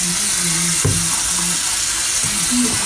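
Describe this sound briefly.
Steady hiss of water running from a bathroom sink tap.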